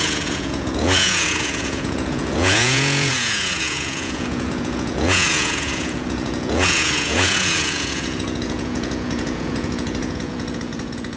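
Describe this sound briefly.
Two-stroke 52cc engine of a Sumo multi-purpose pole pruner running loud with its chain-saw head turning freely, revved up and down several times.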